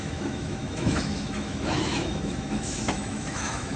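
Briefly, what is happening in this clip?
309-ton JSW all-electric injection molding machine running through its cycle: a steady mechanical rumble with a few sharp clacks and hisses from the moving clamp and mould.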